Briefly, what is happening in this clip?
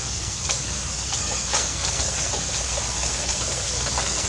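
Steady hissing from marinated mice grilling over embers, with a few faint crackles from the fire.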